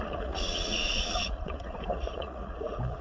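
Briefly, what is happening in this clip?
Scuba diver breathing underwater through a regulator.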